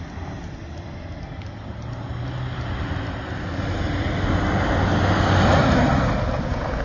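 A 4x4 pickup driving along a dirt track, its engine and tyres on loose dirt growing louder, peaking about five and a half seconds in and then easing off, as it runs through a braking drill.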